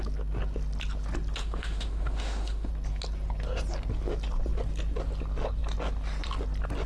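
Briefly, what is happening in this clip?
People eating snail curry: chewing and mouth sounds with many sharp clicks and smacks at irregular intervals, over a steady low hum.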